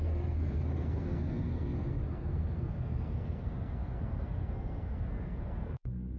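Steady rumble of road traffic, strongest in the low end, cut off briefly about six seconds in where the sound changes to a similar rumble.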